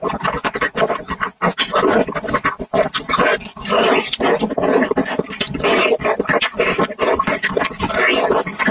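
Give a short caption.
Close-up slurping and chewing of sour and spicy noodles in broth: many quick wet mouth sounds.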